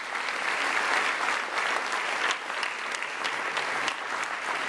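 Audience applauding: many hands clapping at a steady level, a continuous patter of claps.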